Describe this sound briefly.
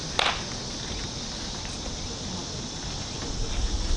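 Steady high-pitched chirring of insects, with a few sharp clicks.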